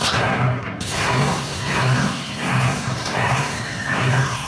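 Hand-cranked bench grinder turning, its gears whirring in an even rise and fall about once every three-quarters of a second with each turn of the crank, while a mini-machete blade is sharpened on the wheel. One louder burst comes about half a second in.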